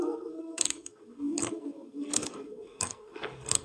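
Sharp metallic clicks from handling a ratcheting screwdriver fitted with a metal extension rod, about six clicks under a second apart.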